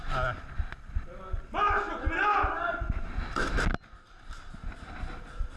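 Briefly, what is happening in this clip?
Indistinct men's voices calling out among airsoft players, broken by scattered sharp knocks and clicks.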